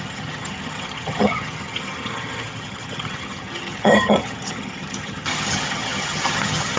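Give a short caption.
Paste frying in hot oil in a metal wok.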